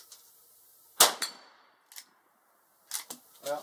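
A single .44 Magnum rifle shot from a Rossi R92 lever-action carbine with a 16-inch barrel, about a second in, followed by a faint high ring as the steel plate target is hit. A few small clicks come before and after the shot.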